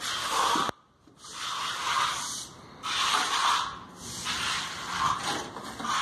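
Stiff bristles scrubbing wet fresh concrete in repeated swishing strokes, about one a second. The surface cement paste is being scrubbed off to expose the gravel aggregate.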